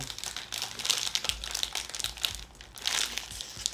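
Silver tea-bag pouch crinkling and crackling in the hands in quick, dense bursts as it is pulled at to tear it open; it is not giving way easily.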